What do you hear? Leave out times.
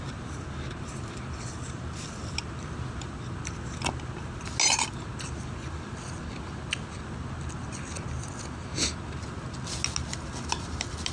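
Metal spoon clinking and scraping in a glass bowl of shaved ice, in scattered clicks.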